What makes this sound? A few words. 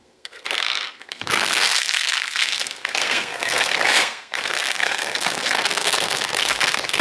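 plastic bag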